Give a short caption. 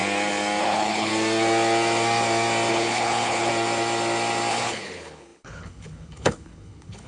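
Handheld gas leaf blower running.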